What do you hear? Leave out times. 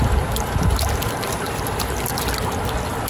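Creek water rushing steadily over a shallow rapid, with scattered short splashes and clicks from live fish flapping in a hoop net held in the water.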